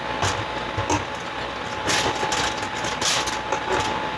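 Scattered handling clicks and rustles of frozen snow crab legs and a foil pan, about five short sharp sounds spread apart, over a faint steady hum.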